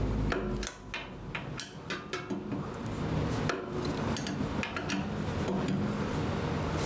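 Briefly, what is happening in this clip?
Irregular metal clicks and knocks from a socket wrench working bolts inside the Ridgid R4512 table saw's cabinet, as the bolts are tightened down.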